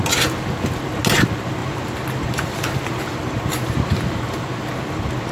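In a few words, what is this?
wok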